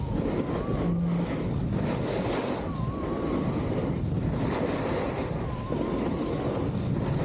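Wind rushing over the microphone of a ski-mounted action camera during a downhill run, mixed with skis scraping and carving over groomed snow. A faint wavering whistle comes and goes.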